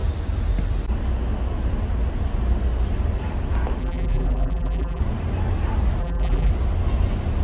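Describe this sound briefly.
Steady low outdoor rumble.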